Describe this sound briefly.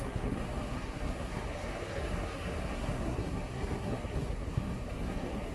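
BMW R1200 GS flat-twin boxer engine running on the move, mixed with heavy wind rushing over the camera microphone and road noise.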